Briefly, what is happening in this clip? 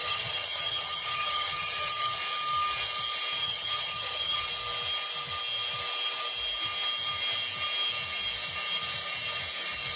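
Electric angle grinder starting up and running with a steady whine.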